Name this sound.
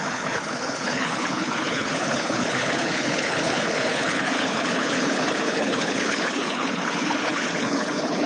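running water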